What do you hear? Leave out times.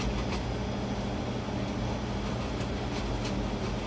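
A steady low mechanical hum runs throughout, with faint, irregular scraping strokes of Parmesan being grated on a metal box grater.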